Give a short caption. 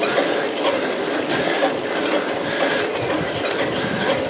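Road bike being pedalled hard uphill: a steady whir of the chain and drivetrain, with tyre noise on wet asphalt and small ticks.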